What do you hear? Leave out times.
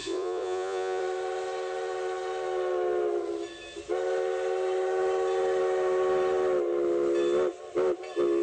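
Steam locomotive Everett Railroad No. 11, a 2-8-0, starting away with hissing steam.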